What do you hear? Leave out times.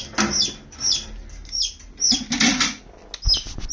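Baby chicks peeping non-stop.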